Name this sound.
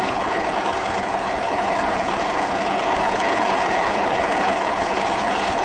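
drone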